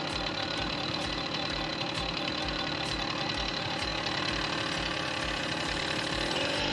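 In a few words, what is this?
moped engine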